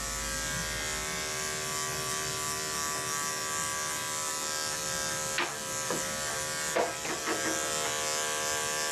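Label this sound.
hair clippers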